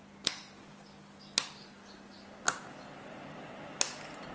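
Toggle switches on a control box flipped on one after another: four sharp clicks about a second apart, over a low steady hum that changes pitch after the third click.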